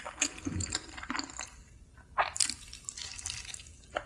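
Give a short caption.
Close-miked chewing of nigiri sushi.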